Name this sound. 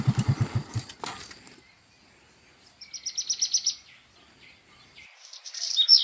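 motorcycle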